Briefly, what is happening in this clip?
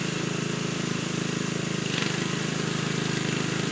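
Craftsman LT1000 riding lawn mower's engine running steadily while cutting grass.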